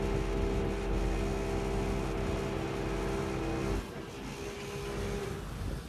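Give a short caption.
Tow truck's engine running steadily with a low rumble.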